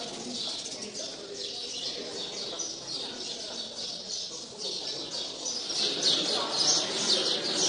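A flock of small birds chirping continually in quick, overlapping chirps, louder from about five and a half seconds in, over a faint murmur of voices.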